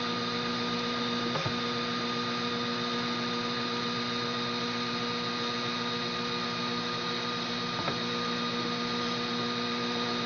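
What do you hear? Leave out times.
Homemade DIY 3D printer running during a print: a steady hum made of several held tones.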